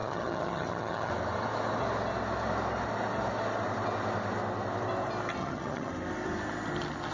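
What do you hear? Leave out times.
Kubota U30 mini excavator's diesel engine running steadily while the machine works its arm and bucket.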